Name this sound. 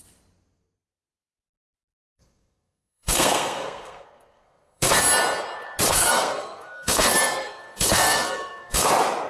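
pistol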